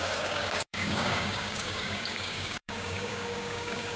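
Hot oil sizzling in a karahi as battered prawn pakoras deep-fry, a steady hiss that cuts out briefly twice.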